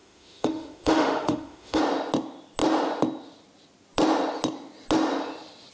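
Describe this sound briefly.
A small hammer tapping the throttle butterfly shaft of a Weber 40DCOE carburettor, about a dozen light metallic taps with a short ring, to knock the shaft out of its worn bearings.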